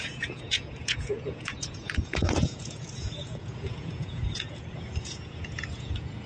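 Scattered small clicks and crunches of feet and handling on a stony riverbank while a handline is readied for a cast, with one louder scuffing burst about two seconds in.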